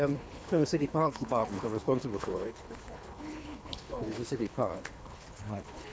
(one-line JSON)
{"title": "Walk Three: Friends of Efford Valley", "date": "2010-10-04 16:08:00", "latitude": "50.39", "longitude": "-4.10", "altitude": "69", "timezone": "Europe/Berlin"}